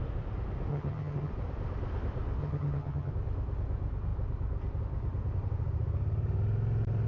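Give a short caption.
Steady wind rumble on the microphone of a moving bicycle, over road traffic.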